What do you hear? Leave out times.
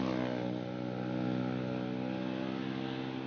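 Kawasaki Ninja RR's 150 cc two-stroke single revving hard as the bike runs past.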